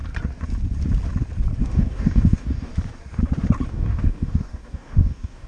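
Mountain bike rolling fast down a rough dirt singletrack: tyres rumbling over the ground, with an uneven clatter of knocks and rattles from the bike as it hits bumps and rocks.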